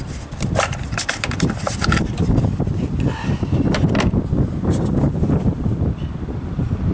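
Sharp plastic clicks and rattles as the engine-bay fuse box cover of a Nissan Note is unclipped and lifted off, in two clusters, the first about half a second in and the second around the middle, over a steady low rumble.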